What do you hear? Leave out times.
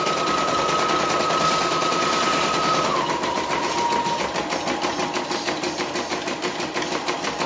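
CNY E960 computerized embroidery machine stitching out a design in its hoop: the needle runs in a rapid even rhythm over a whining motor. The motor's pitch steps up and down as the stitch speed changes.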